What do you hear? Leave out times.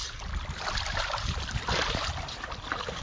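A small hand shovel digging into wet sand under shallow seawater, with irregular splashing and sloshing as the blade churns open a mantis shrimp burrow. A low rumble runs underneath.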